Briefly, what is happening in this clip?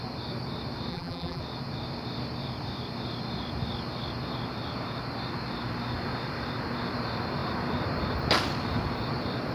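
Crickets chirping in a steady, even pulse.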